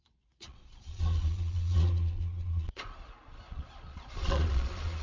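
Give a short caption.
Carbureted 468 big-block V8 (a 454 bored .060 over, 750 Holley four-barrel) cold-starting without a choke.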